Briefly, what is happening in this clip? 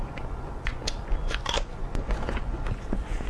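Close-miked mouth sounds of eating soft cream cake: wet smacking and sticky clicks of lips and tongue while chewing, coming in quick irregular clicks.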